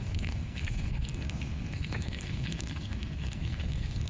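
A baby otter moving through grass close to the microphone: small irregular rustles and clicks over a steady low wind rumble.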